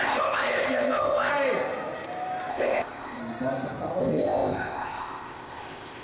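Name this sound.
voices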